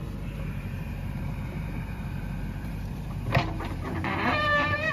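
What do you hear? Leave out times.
JCB 3DX Plus backhoe loader's diesel engine running steadily while its bucket digs into brick rubble and soil.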